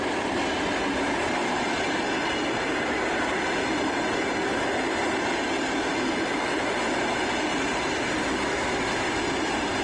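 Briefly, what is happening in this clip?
An EP1M electric locomotive and its passenger coaches roll past close by with the steady noise of wheels on rail.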